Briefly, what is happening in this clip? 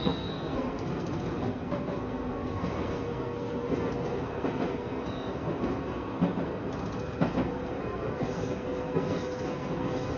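Izuhakone Railway Sunzu Line electric train running along the track.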